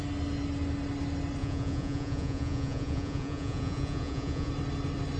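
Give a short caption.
ADL Enviro 200 MMC bus's six-cylinder diesel engine running, heard from inside the passenger cabin: a steady drone with a held hum.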